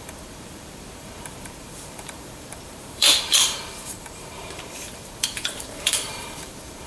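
Clear plastic coin capsules clicking as they are set down and knocked against one another on a wooden table: two sharp clacks about three seconds in, then a quick run of lighter clicks a couple of seconds later.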